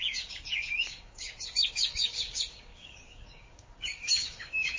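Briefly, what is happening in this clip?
American robin singing.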